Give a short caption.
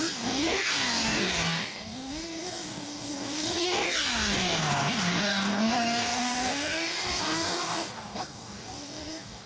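Small nitro engine of an RC monster truck revving up and down again and again. Its high-pitched note rises and falls over several throttle bursts.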